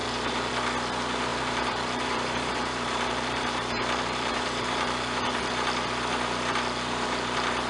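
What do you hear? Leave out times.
Vertical milling machine running steadily while a 3/4-inch end mill cuts a slot about 0.17 inch deep in an aluminium bar held in the vise: a continuous motor and spindle hum with the even noise of the cut.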